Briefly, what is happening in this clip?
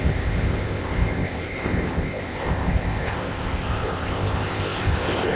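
Steady low rumble of traffic and road noise from driving along a city road, with vehicles passing close by.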